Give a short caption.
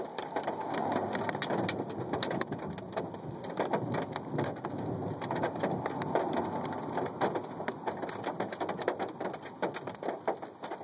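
Storm rain and hail hitting a hard surface close to the microphone.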